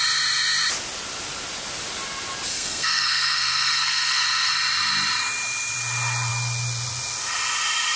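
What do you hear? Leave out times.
CNC PM-30 milling machine's spindle running while a small end mill cuts aluminum, with a spray nozzle hissing at the cutter.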